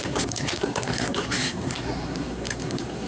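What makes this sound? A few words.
newspaper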